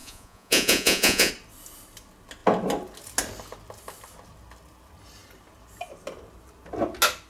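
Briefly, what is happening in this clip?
Wire whisk clattering against the sides of a stainless steel saucepan in several short bursts of quick strokes, beating mustard into a cream sauce. A few single metal clinks fall in between.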